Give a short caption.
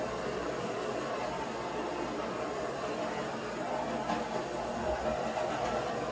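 Handheld gas torch burning with a steady hiss as its flame is passed over wet acrylic paint to take out air bubbles.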